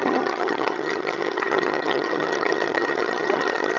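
Onion-tomato masala with ground spices bubbling and sizzling steadily in hot oil in a pot as a wooden spoon stirs it, with one short knock about three and a half seconds in. The oil is separating from the masala, the sign that it is cooked through.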